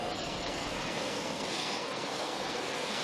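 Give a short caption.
Eurofighter Typhoon jet engines running at ground idle while taxiing, a steady loud jet noise with a high whine over it.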